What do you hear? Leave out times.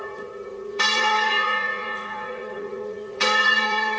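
A single church bell.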